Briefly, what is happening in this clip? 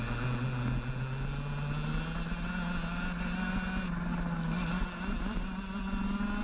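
Onboard sound of a TAG racing kart's 125cc two-stroke engine at full race pace. Its pitch climbs out of each corner and drops under braking, over and over.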